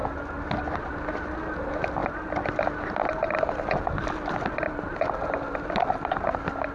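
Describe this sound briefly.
Mountain bike rolling along a dirt single track covered in leaves and sticks: irregular clicks, knocks and rattles as the tyres and frame jolt over bumps and twigs, over a steady wavering hum.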